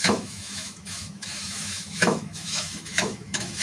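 Wooden spatula stirring and scraping a thick, crumbly halwa mixture around a non-stick wok: a few faint scraping strokes, about a second apart.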